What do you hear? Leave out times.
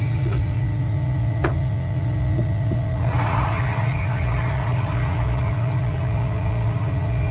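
A steady electrical hum throughout.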